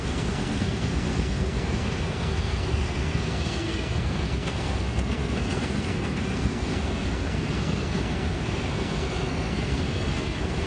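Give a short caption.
Freight train of autorack cars rolling past close by: a steady rumble of steel wheels on rail.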